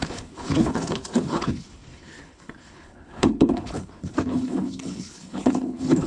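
Knocks, scrapes and rattles in an aluminum boat as a freshly netted coho salmon is handled in the landing net on the boat floor, with a quieter stretch near the middle and several sharp knocks after it.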